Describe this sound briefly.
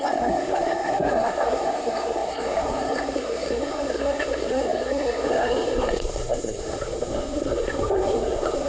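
Underwater ambience picked up by a submerged camera.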